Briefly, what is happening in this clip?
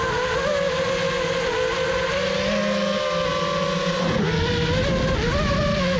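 FPV multirotor drone's motors and propellers whining.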